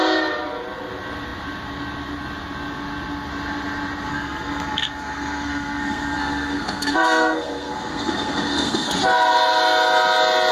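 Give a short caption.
BNSF freight diesel locomotives sounding their air horn for a grade crossing.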